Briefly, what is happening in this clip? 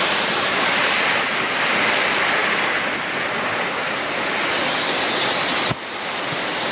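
Torrential rain pouring onto a pond and its earthen embankment, a loud, steady hiss.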